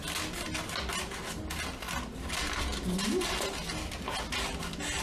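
Scissors cutting through envelope paper: an irregular run of crisp snips, two or three a second.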